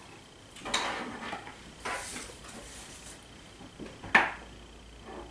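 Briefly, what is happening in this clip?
A few scattered short knocks and clatters of plastic bowls and craft supplies being handled on a tabletop, with quiet between them.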